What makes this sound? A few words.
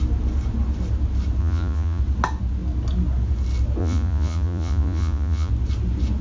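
safety razor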